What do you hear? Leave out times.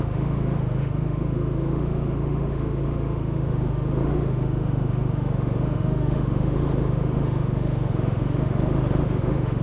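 Bajaj Dominar 400's single-cylinder engine running steadily as the motorcycle rides a rough gravel track.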